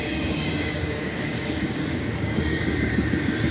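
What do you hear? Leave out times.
Intermodal freight cars of a BNSF train rolling past.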